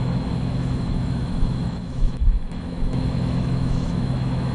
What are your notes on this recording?
Top of Mt. Bonnell, Austin, Tx. Overlooking river. Field, Nature.